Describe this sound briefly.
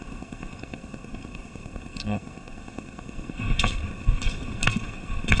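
Spinning rod and reel handled against a chain-link fence.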